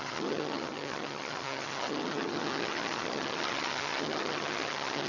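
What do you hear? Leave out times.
Strings of firecrackers going off in a dense, continuous crackle.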